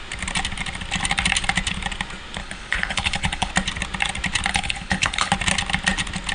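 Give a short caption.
Typing on a RAMA M60-A custom 60% mechanical keyboard fitted with Zilent V2 silent tactile switches, which have silicone dampeners inside: a continuous patter of damped keystrokes.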